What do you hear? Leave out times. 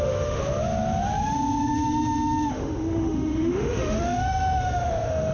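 FPV racing quadcopter's brushless motors and propellers whining, the pitch rising and falling with the throttle.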